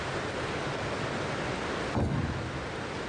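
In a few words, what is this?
rushing noise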